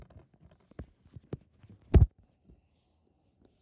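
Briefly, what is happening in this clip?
Plastic DVD cases knocking and clattering as they are rummaged through in a plastic storage bin, mixed with fingers rubbing and bumping against the phone's microphone. The sound comes as irregular knocks and clicks.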